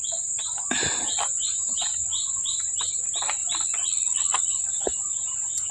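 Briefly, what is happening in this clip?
Tropical insect chorus: a steady high-pitched drone.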